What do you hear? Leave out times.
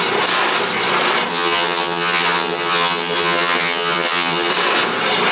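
Foley Belsaw SF1000 automatic saw sharpener running.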